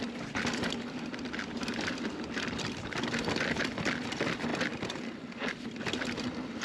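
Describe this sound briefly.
Full-suspension mountain bike (2021 Scott Spark 970) riding down a dirt trail: a continuous rush of tyre and trail noise with a steady stream of rattles and knocks as the bike goes over bumps and roots.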